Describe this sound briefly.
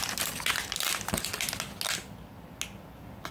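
Foil and plastic packaging of a military field ration crinkling as hands rummage through the opened ration bag and handle wrapped bars.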